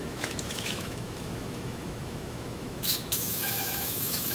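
Aerosol can of oil spraying onto a blued revolver frame: a short spurt about three seconds in, then a steady hiss. The oil is going over freshly cold-blued steel to cure the finish.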